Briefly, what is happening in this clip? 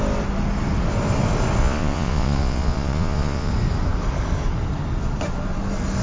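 Bajaj Pulsar RS 200's single-cylinder engine and exhaust under hard riding. The revs climb and drop back again and again as it shifts through the gears.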